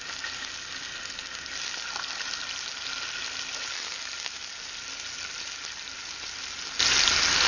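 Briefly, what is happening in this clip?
Sliced steak sizzling and frying in very hot butter, a steady high hiss.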